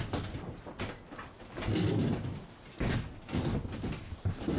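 Folding camp cot being unfolded and set down: several sharp knocks and clacks of its metal frame, the loudest about three seconds in, with rustling of its fabric around two seconds in.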